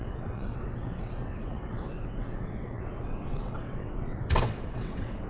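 Steady background hiss with a low hum, and a single sharp computer-mouse click about four and a half seconds in.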